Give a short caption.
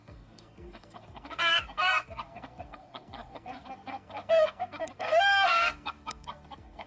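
A flock of chickens, hens and roosters, clucking, with several loud drawn-out calls rising above the clucks.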